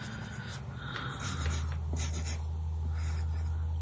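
Pencil scratching on paper as numbers are written out by hand. A low steady hum comes on about one and a half seconds in.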